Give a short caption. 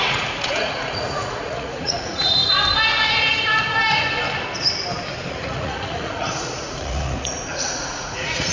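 Women futsal players calling out to each other on court in a large sports hall.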